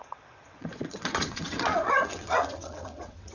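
Dog whining and yipping at a sliding glass door, a few short high calls that bend in pitch, the loudest about two seconds in; it is eager to be let outside.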